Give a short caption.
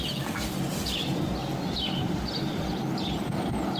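A small bird chirping again and again in the background.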